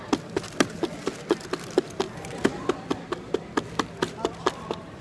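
A fast, even run of sharp taps or knocks, about four to five a second.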